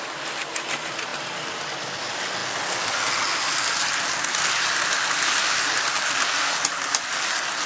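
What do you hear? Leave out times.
Model railway trains running on the layout.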